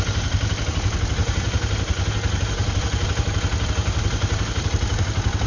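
Quad bike (ATV) engine running steadily, a low, even rumble with no revving.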